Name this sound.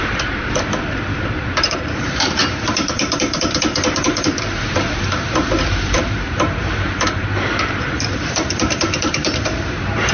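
hand tool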